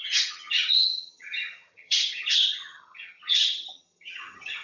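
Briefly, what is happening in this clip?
Budgerigars chirping.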